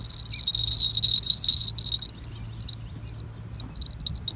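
An insect trilling: a high, steady trill for about two seconds, which then breaks up into short chirps.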